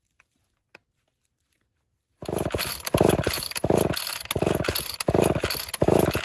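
Homelite XL-12 two-stroke chainsaw engine running for about four seconds, its speed rising and falling about five times, then cutting off abruptly. This is the saw's first run in decades after a carburettor rebuild and new seals, before any tuning.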